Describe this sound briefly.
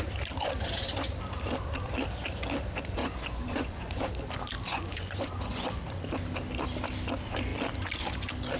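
Close-miked chewing of crisp beef tripe salad and raw vegetables: many sharp crunches and bites, one after another, with wet chewing sounds between them.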